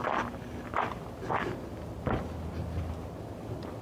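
Four faint footsteps on gravel, about two-thirds of a second apart.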